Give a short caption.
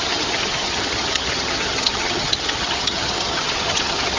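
Breaded potato cakes shallow-frying in oil in a cast-iron skillet: a steady sizzle with frequent small pops and crackles.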